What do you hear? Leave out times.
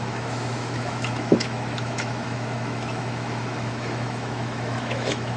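Steady low machine hum.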